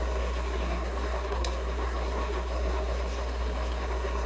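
Steady low electrical hum and background hiss of the recording, unchanging, with one brief tick about one and a half seconds in.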